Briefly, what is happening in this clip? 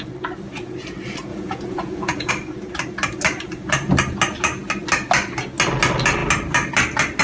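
Fork beating eggs in a ceramic plate.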